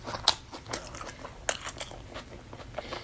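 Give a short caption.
Close-miked chewing of a mouthful of Whopper Jr. burger.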